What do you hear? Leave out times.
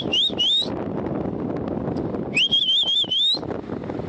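A person whistling to call the dogs out of the water: four short rising whistles in quick succession.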